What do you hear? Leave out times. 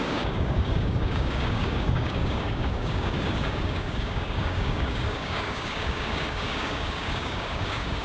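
Strong wind noise on the microphone over choppy water.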